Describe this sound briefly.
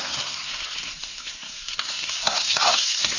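Food frying and sizzling in a hot pan, stirred and scraped with a spoon.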